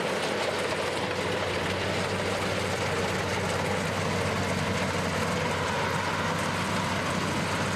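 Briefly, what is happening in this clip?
LOVOL RG108 combine harvester's diesel engine running steadily under load while the machine cuts rice, a constant engine hum under a broad mechanical rush from the working header and threshing gear.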